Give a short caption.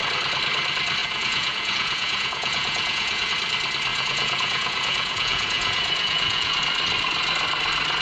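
JENZ HEM 593-R truck-mounted drum chipper running under load, chipping poplar logs, with the truck engine's rumble under a steady high whine.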